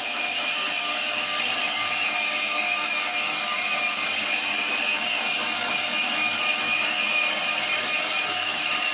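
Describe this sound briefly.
Electric meat grinder running steadily as it grinds tofu, its motor giving a steady high whine over a grinding hiss.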